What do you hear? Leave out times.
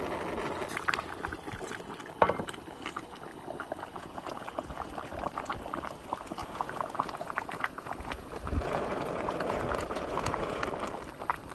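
Tomato stew base with mackerel pieces bubbling steadily in an enamelled pot, a dense crackle of small pops.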